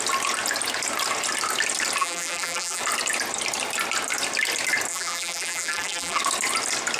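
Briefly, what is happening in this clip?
A thin stream of water falling into a shallow ceramic basin of standing water: a steady trickling splash made of many small, quick plinks.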